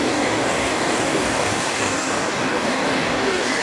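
Double-stack container train's freight cars rolling past: a loud, steady rush of steel wheels on rail that does not let up.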